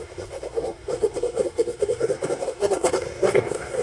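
Hard graphite pencil tracing over lines on tracing paper laid on a stretched canvas, with faint, quick scratching strokes.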